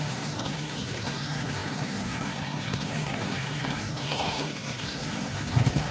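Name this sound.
running water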